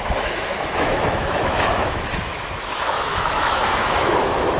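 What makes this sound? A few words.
ocean waves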